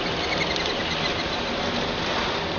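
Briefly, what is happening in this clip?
River water lapping and trickling at the shoreline as a steady hiss.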